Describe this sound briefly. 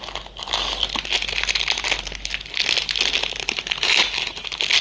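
Clear plastic packaging crinkling as a bagged steel door hinge is handled, with small clicks and taps.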